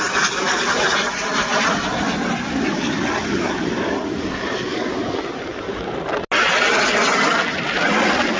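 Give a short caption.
Loud jet noise from a low-flying F-22 Raptor's twin turbofan engines, a steady, broad rushing sound.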